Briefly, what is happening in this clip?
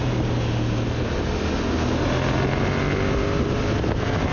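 Yamaha MT motorcycle engine running under way, its pitch rising and falling a few times as the rider opens and closes the throttle.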